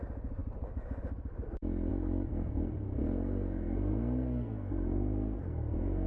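Hero Xpulse 200 4V motorcycle's single-cylinder engine running at low revs with a fast, even beat, then, after a momentary break about one and a half seconds in, revving up and easing off several times as the bike is ridden.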